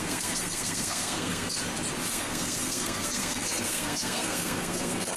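A black marker writing numbers on paper: faint, short strokes at uneven intervals, with a sharper one right at the start.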